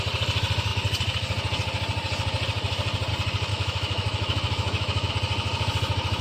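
A small engine idling steadily, with an even, rapid pulse of about a dozen beats a second.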